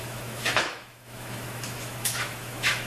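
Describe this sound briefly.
Scattered metal clanks and knocks of an automatic transmission's case, parts and hand tools being handled on a steel workbench during teardown, over a steady low hum.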